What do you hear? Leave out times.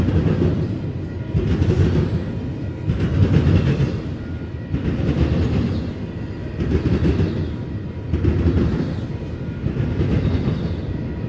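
Double-stack intermodal well cars of a freight train rolling past close by.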